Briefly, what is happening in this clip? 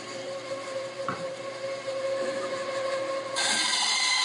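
Band saw cutting the curved profile of an ogee foot out of a wooden block: the hiss of the blade in the wood over a steady motor hum.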